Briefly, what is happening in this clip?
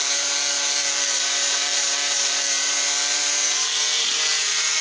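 Electric angle grinder with a cardboard buffing disc and green polishing compound, running against a bare aluminium engine case cover. It gives a steady motor whine over the rub of the pad on the metal.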